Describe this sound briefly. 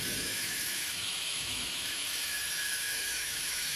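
Steady rushing noise with a faint high-pitched whine running through it, unchanging throughout.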